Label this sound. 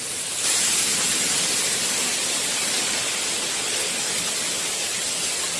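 ambient noise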